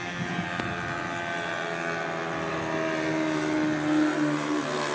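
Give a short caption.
Propeller engines of radio-controlled model airplanes droning overhead, more than one at once.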